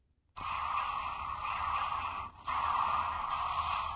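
A steady hissing noise starts about half a second in and runs in two stretches of about two seconds each, with a short break between them.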